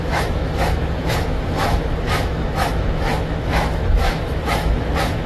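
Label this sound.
dog brush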